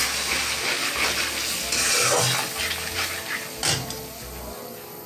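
Spice paste sizzling in hot oil in a frying pan, a splash of water just added to keep it from burning, while a steel spatula scrapes and stirs it. A sharp metal clink just before four seconds in.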